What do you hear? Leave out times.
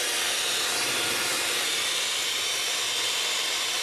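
Electric hand mixer running steadily at one speed, its twin beaters whipping frozen berries, whey protein and a little milk into protein fluff. The steady motor whine and churning start abruptly as it is switched on.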